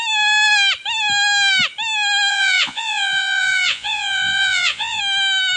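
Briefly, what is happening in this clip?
Predator call sounding a high-pitched distress cry to draw in coyotes.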